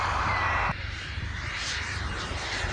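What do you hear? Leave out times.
Radio-controlled model aircraft making fast low passes: a rushing engine sound with a high whine that drops in pitch as it goes by, several times over.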